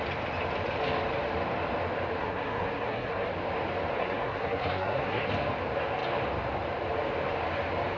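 Steady mechanical running noise with a low hum and a few faint clicks.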